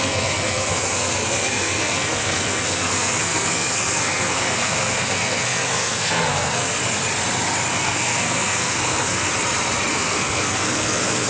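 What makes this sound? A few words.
car engine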